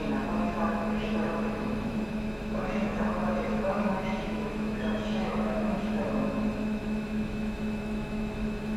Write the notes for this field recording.
recorded on a platform of "summer station". local train idling. there is nobody on the platform to listen to the announcements about trains on different platforms. (roland -r07)